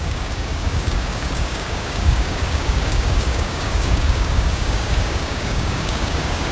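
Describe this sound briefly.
Steady rain falling on pavement, a fine hiss with a low rumble underneath.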